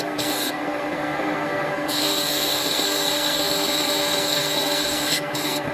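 Metal lathe running, a faint steady hum with a thin high-pitched whine over a hiss. The hiss briefly drops away twice.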